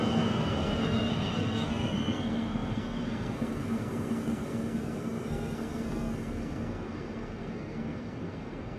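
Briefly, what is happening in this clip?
Passenger train rolling along the platform track with a steady low hum.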